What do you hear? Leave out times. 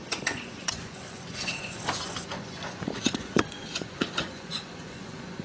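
A steel trowel clinking and scraping against clay bricks and mortar as bricks are laid, in scattered sharp knocks.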